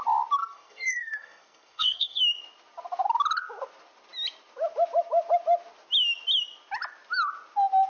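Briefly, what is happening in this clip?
Australian magpie singing close up: a long, varied warble of fluting notes, pitch slides and short rattling trills, broken by brief pauses.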